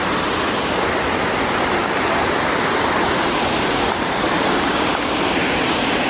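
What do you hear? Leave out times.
Tinago Falls, a tall waterfall plunging into its pool, heard close by as a loud, steady, unbroken rush of falling water.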